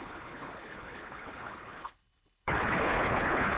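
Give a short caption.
Stovetop pressure cooker letting off steam at full pressure.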